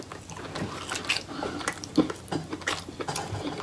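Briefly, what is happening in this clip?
A person chewing and gnawing smoked turkey leg meat off the bone, with irregular short smacks and clicks of the mouth.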